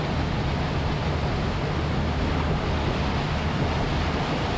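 Chao Phraya Express Boat's engine running steadily, with water rushing along the hull and wind on the microphone: a constant low rumble under an even wash of noise.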